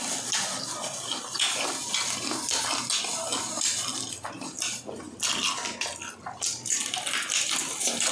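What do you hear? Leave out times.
Close-miked eating of crispy fried chicken: many short crunches and crackles of breading with wet chewing.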